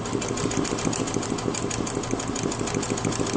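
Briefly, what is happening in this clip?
Sewing machine doing free-motion embroidery on hooped cloth, running its needle in rapid, even strokes. It stitches in three runs with pauses between.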